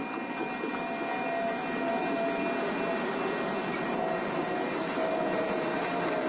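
Road traffic crossing a light-rail grade crossing: car engines and tyres on the road, getting louder toward the end, over a steady high-pitched hum.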